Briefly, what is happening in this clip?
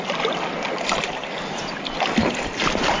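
Shallow river water running.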